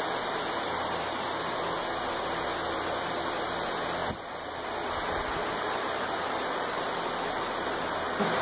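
Steady rushing noise with a faint low hum underneath, dipping briefly a little before halfway and then coming back.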